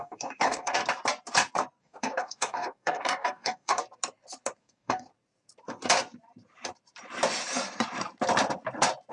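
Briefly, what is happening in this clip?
Clicking and clattering from a portable cassette gas stove as an Iwatani butane canister is handled, seated in its compartment and the black compartment cover is fitted. The sound is a busy run of sharp knocks and clicks.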